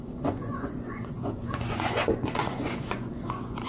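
Stretch Tarot cards handled in the hands: soft rustling with a few sharp clicks and taps of the card stock, the loudest about two and a half seconds in, over a faint steady hum.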